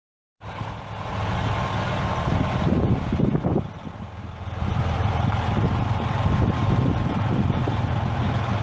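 Detroit Diesel Series 60 14.0 L straight-six turbo diesel in a semi truck, running steadily. The sound cuts in abruptly about half a second in and dips briefly near the middle.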